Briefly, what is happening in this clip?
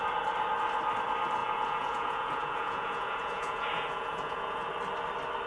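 Sound-equipped (DCC) HO scale EMD F3A model diesel locomotive running along the track, its onboard speaker playing a steady diesel engine sound.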